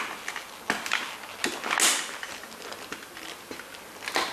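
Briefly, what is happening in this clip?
Heavy lug-soled leather boots stomping on and grinding down a vintage toy Corvette on a board, giving irregular sharp cracks and crunches as the car body bends and breaks, with grit scraping under the soles between the louder stomps.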